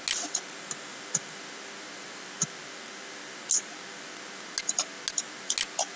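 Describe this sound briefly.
Computer mouse clicking: irregular single clicks and quick pairs, over a faint steady hum.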